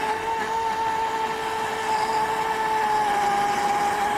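Electric motor of a radio-controlled racing boat whining steadily as the boat runs at speed across the water, the pitch dipping slightly about three and a half seconds in.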